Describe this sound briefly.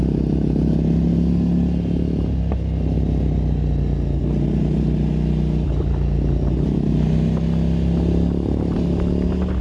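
Motorcycles riding at road speed: twin-cylinder engine note that rises and falls with the throttle several times, over steady wind and road noise.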